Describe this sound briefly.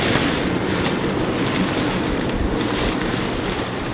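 Thin, dry baked crackers clattering and rustling in a dense rush as they tumble along a conveyor and pour off a machine, over the steady running of factory machinery.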